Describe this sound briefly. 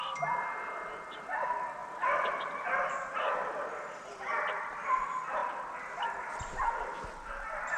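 A pack of deer hounds baying on a drive, several dogs giving mouth at once in an unbroken run of overlapping calls, the sign that they are running a deer's trail.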